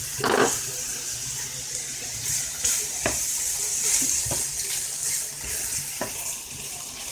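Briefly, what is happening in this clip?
Chicken and vegetable stir-fry sizzling in a nonstick frying pan, with a wooden spatula knocking and scraping against the pan at irregular moments as the food is stirred.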